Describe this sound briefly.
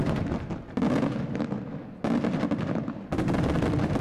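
Aerial firework display: a brief hiss.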